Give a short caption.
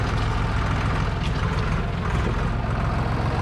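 Deutz 5206 tractor's air-cooled diesel engine running steadily, heard from inside its old cab, with faint squeaks and rattles.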